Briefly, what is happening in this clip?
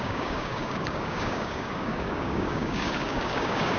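Choppy sea water splashing and lapping around a sea kayak being paddled, with wind buffeting the microphone. A few short sharp knocks.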